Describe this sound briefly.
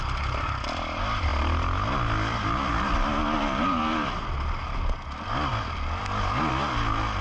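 Ducati Desmo 450 single-cylinder four-stroke motocross engine under hard riding, its pitch repeatedly climbing and falling as the rider opens and shuts the throttle through the gears.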